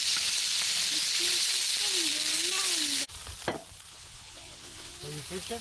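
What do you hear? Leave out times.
Lamb chop and beef tenderloin sizzling on a hot electric griddle plate, a loud steady hiss.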